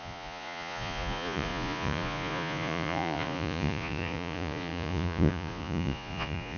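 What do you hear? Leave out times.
Engine of a large radio-controlled model aircraft flying overhead, a steady drone heard in two stretches, over wind noise and handling knocks on the microphone.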